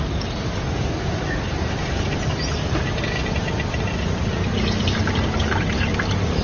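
Coconut milk poured in a thin stream from a clay bowl into a clay pot of rice and mung beans: a faint trickle with small splashes and drips as the milk hits the rising liquid.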